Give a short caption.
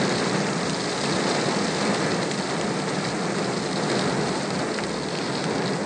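Heavy rain pouring onto paving: a dense, steady hiss.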